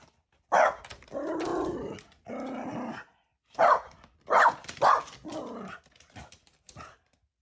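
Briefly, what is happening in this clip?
A pet dog barking repeatedly at a tanuki outside the window: about twenty short, sharp barks, loosely spaced.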